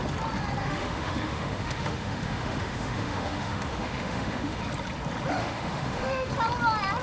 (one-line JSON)
{"title": "Kinderbad Marzili Bern", "date": "2011-06-10 15:17:00", "description": "Kinderbad im Marzili, Brustschwumm gemischt mit Hundeschwumm von einem kleinen Mädchen, die Mutter schaut kritisch zu", "latitude": "46.94", "longitude": "7.44", "altitude": "507", "timezone": "Europe/Zurich"}